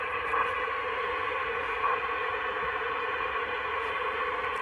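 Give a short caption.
Steady hiss and band static from a CB transceiver's speaker while it receives upper sideband on the 27 MHz band, with no clear voice coming through.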